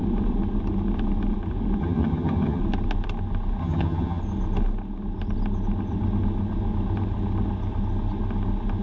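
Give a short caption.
Cessna 172's piston engine and propeller running steadily, heard inside the cabin as the plane rolls out on the runway after landing and turns off, with scattered light clicks over the drone.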